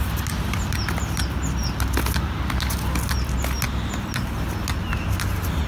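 A red rubber playground ball bounced repeatedly on a tarmac court, dribbled by hand, with sharp slaps at about two bounces a second.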